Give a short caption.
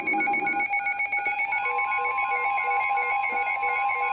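Weather alert radios tuned to a National Weather Service broadcast.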